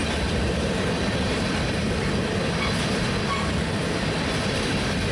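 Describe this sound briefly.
Tank cars of an oil train rolling steadily past, a continuous rumble and rattle of steel wheels on the rails.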